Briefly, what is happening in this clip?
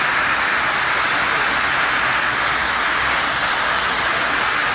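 Steady rain drumming on a corrugated metal roof: a constant, even hiss.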